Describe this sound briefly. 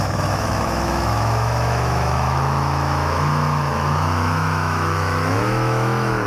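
Modified pulling tractor's engine running hard as it drags a weight-transfer sled down the dirt track.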